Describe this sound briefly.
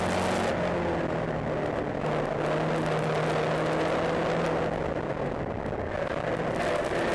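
A saloon race car's engine at full racing pace, heard from inside the car: the note climbs through the revs and drops back again and again with gear changes.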